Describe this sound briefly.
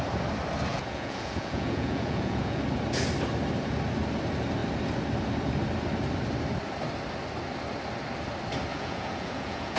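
Terex 220-ton mobile crane's diesel engine running steadily while its outriggers are set.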